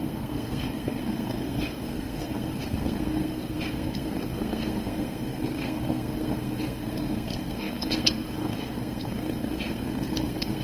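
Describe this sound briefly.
Kittens purring steadily and close up, with scattered soft clicks of tongues licking fur as they groom each other.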